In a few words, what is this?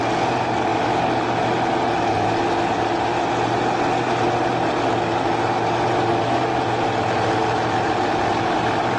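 race car engine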